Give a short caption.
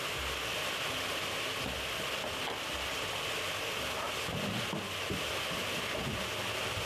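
Salt fish, onion and sweet peppers sizzling steadily in olive oil in a tall stainless-steel pot.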